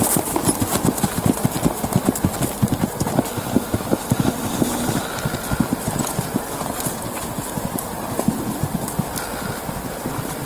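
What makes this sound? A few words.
horse hooves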